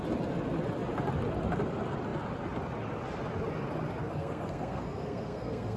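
Gauge 1 live steam model train running past on the track, its wheels on the rails and its escaping steam making a steady noise.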